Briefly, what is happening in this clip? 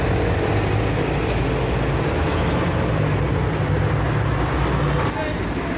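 City street ambience.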